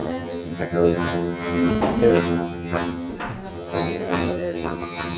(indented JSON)
{
  "title": "Amálka in Café Trafika",
  "date": "2011-01-29 13:43:00",
  "description": "I was hiding in cafe in Vinohrady before freezing. Suddenly Ive heard strange sounds and Ive discovered Amálka.",
  "latitude": "50.08",
  "longitude": "14.44",
  "altitude": "275",
  "timezone": "Europe/Prague"
}